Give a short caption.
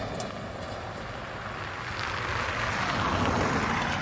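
Two vehicles pass by.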